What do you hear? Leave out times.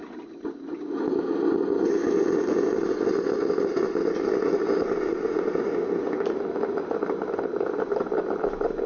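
Ninja CP307 Hot and Cold Brewed System coffee maker starting its brew cycle: a very loud, steady rushing noise.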